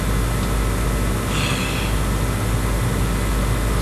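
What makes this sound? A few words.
background noise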